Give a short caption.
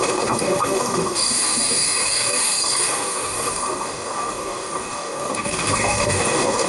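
Scuba diver breathing through a regulator underwater, heard through the camera's housing.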